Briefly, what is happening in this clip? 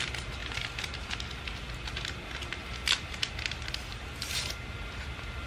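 A small paper sweetener packet being handled and torn open.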